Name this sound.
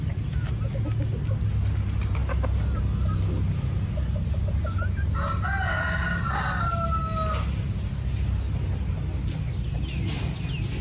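rooster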